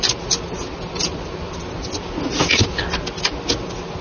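Light clicks and small snips of craft tools being handled on a cutting mat, with one sharper knock about three seconds in.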